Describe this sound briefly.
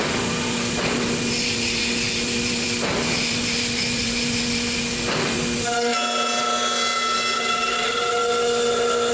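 5-axis CNC router's HITECO spindle whining steadily while milling a wooden sculpture, with the rushing noise of the cut.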